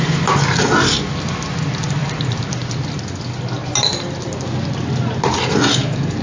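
Metal ladle scooping thick curry out of an aluminium pressure cooker: wet stirring and scraping against the pot, with a few sharp clinks of metal on metal.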